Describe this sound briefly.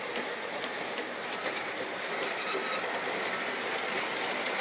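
Small G-gauge model steam locomotive and coaches running steadily on brass track: a steady rolling rattle of wheels on rail with faint scattered clicks.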